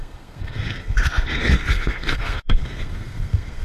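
Cannondale Scalpel 29er mountain bike riding over a forest track: tyres crunching on dirt and the bike rattling, louder from about a second in. A brief dropout about two-thirds of the way through is followed by a sharp knock, then tyres rolling over dry fallen leaves.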